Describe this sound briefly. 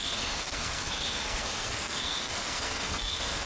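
Gentle rain falling in a steady hiss.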